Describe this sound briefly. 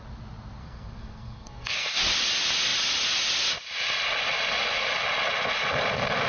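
Estes D12-5 black-powder model rocket motor firing on a static thrust stand.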